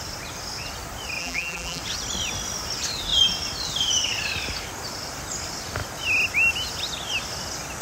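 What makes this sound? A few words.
birds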